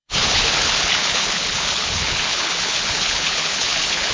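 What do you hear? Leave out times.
Large waterfall rushing.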